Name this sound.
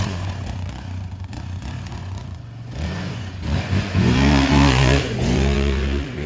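ATV engine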